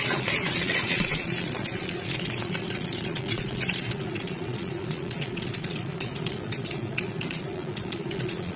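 Tempering spices frying in hot oil in a pressure cooker: urad dal, cumin and mustard seeds with curry leaves and green chillies. The oil sizzles steadily, with many small pops and crackles from the seeds.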